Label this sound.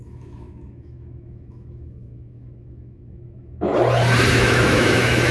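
hand dryer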